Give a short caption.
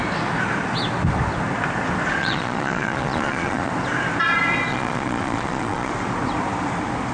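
Crows cawing now and then over a steady low rumble of distant traffic.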